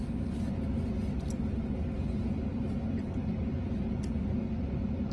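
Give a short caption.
Steady low rumble and hum of a vehicle's idling engine and running air conditioning, heard inside the cab.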